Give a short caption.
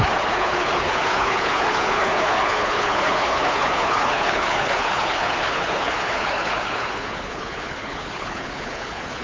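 A steady rushing noise.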